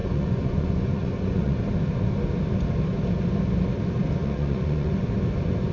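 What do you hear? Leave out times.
Steady low rumble of workshop background noise, unchanging throughout.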